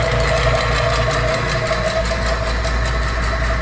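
Two-stage rotary-vane vacuum pump (JB Industries DV-6E Eliminator) running steadily with an even hum, pulling a refrigeration system down into vacuum.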